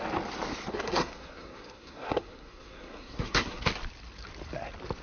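Mountain bike riding down a stony trail: tyres rolling and scrabbling over rock, with a few sharp knocks and rattles from the bike.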